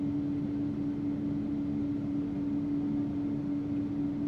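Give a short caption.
Steady cabin drone inside a jet airliner: one unchanging hum-tone over an even rushing hiss from the engines and cabin air system.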